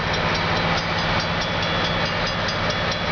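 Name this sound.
diesel locomotive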